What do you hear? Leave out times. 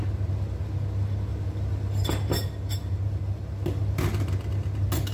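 A glass mixing bowl and dishes are set down and knocked on a tiled counter, with clinks of metal spoons: about six short knocks.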